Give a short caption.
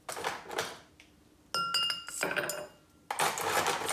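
Ice cubes rattling as they are picked out with metal tongs and dropped one at a time into a tall highball glass: a string of clinks and knocks, many with a short ringing note from the glass, and longer stretches of ice rattling in between.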